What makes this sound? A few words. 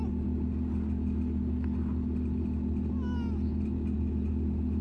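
cat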